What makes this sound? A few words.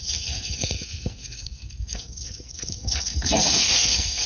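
dog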